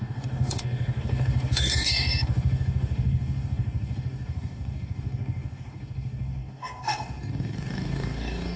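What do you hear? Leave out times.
Small step-through motorcycle riding slowly past.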